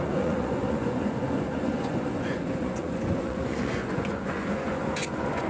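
Steady noise of road traffic going by, with a few faint small clicks.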